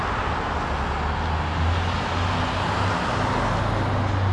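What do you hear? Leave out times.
Street traffic: motor vehicles passing.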